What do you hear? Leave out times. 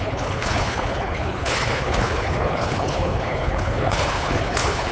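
Badminton rackets striking shuttlecocks: sharp, irregular smacks from several courts at once, over a steady hubbub of players' voices echoing in a large hall.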